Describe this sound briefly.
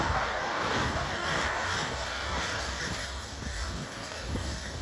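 de Havilland Canada DHC-6 Twin Otter's twin PT6A turboprop engines and propellers running as the aircraft rolls along the runway.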